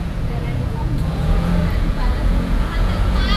泰順公園, Taipei City - in the Park
Traffic Sound, in the park
3 July, ~19:00